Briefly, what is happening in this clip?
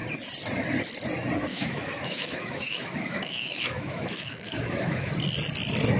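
Tica Cambria LZ5000 spinning reel's drag buzzing as line is pulled off the spool in about ten short, uneven pulls, each a brief high rasp.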